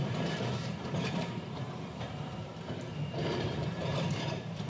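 Melbourne tram No. 670 running away along the track: a steady low rumble from its wheels and running gear, with bursts of clatter from the wheels about three to four seconds in.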